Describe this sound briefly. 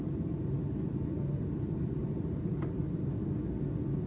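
Steady in-flight cabin drone of a Boeing 757-232 during descent: engine and airflow noise, heard from a window seat over the wing.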